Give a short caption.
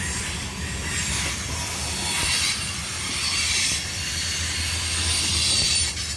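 Norfolk Southern covered hopper cars of a grain train rolling past at speed: a steady rumble of steel wheels on the rails, with occasional sharp clicks.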